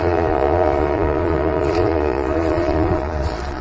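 Diesel locomotive's multi-chime air horn sounding one long blast that stops about three seconds in, over a steady low rumble from the train.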